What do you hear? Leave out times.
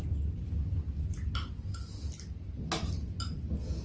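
Chopsticks and a spoon clicking against a metal serving dish and bowls, a few scattered clinks.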